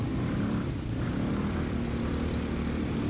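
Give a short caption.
ATV (quad bike) engine running while riding a dirt trail.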